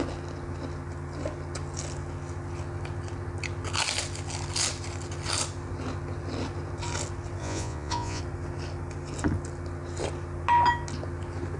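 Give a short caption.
Close-miked eating: chewing a beef meatball (bakso) and biting into crisp prawn crackers, with many short crunches and wet mouth sounds. A steady low hum lies under it.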